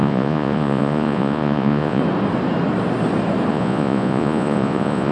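Remote-control model airplane's motor droning as it flies overhead, with a thin high whine that grows stronger in the second half, over a steady background hum.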